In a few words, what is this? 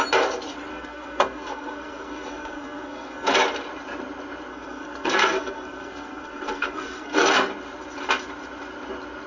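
wooden knocks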